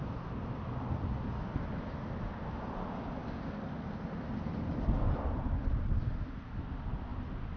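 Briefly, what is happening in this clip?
Wind rumbling on the microphone outdoors.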